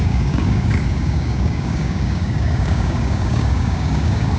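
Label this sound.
motorcycle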